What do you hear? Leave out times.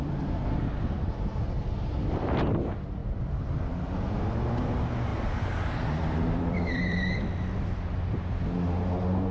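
Steady wind and road noise of riding an electric bike through city traffic, with a low hum of vehicles that drifts up and down in pitch.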